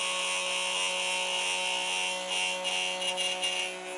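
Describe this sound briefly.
Router in a router table cutting a circle through half-inch plywood as the piece is turned on a pivot pin.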